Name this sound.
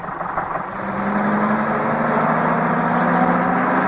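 bus engine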